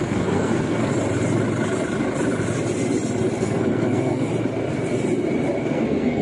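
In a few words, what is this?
train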